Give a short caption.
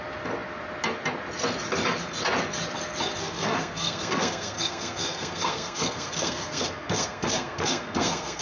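A wire brush is scrubbed in quick, irregular strokes over a freshly welded aluminium plate, clearing slag from the gasless flux-core MIG weld.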